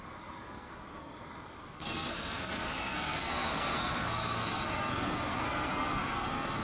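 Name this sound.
tram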